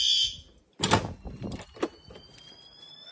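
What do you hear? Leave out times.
A fire alarm pull station is pulled with a sharp click, and the building's fire alarm speaker strobes sound.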